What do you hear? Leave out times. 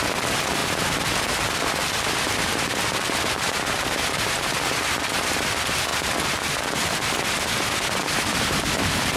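Heavy rain falling steadily on forest leaves and branches, a dense, even patter of drops.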